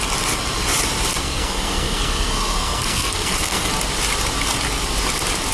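Brown plastic parts wrapping crinkling and rustling as hands pull it open, in irregular crackles over a low steady background hum.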